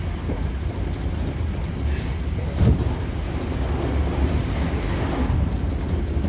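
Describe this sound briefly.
Running noise of a Hankyu train heard from inside the car: a steady low rumble of wheels on the rails.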